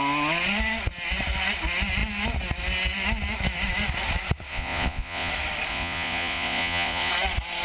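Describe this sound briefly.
KZ125 shifter kart's 125cc two-stroke engine at racing speed, revs repeatedly climbing and dropping back as the kart accelerates out of corners and slows into them.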